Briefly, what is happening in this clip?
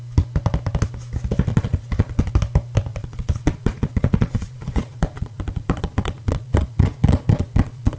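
Pestle tapping and grinding against a white mortar.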